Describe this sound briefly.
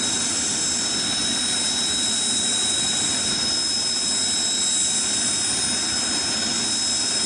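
Turbofan engines of Blue Impulse Kawasaki T-4 jet trainers running while the jets stand parked on the ramp: a steady rushing noise with high, unchanging whine tones.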